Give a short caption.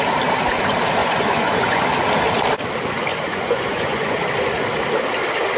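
River current rushing steadily.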